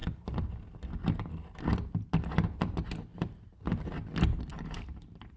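Irregular small metallic clicks, taps and scrapes of a chrome bar mixer shower valve being worked off its threaded wall fittings by hand.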